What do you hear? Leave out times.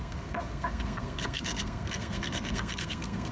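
Hand carving tool scraping and cutting a wooden elephant sculpture in many quick short strokes, carving the finishing fur texture.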